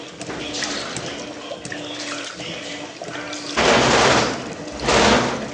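Electrolux Turbo LT12F top-load washing machine agitating a load in the heavy-soil wash cycle: a motor hum that cuts in and out over churning water. About four and five seconds in come two loud surges of sloshing water.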